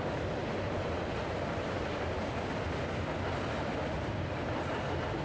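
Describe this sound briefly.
Double-stack intermodal freight train's cars rolling past, a steady noise of steel wheels running on the rails.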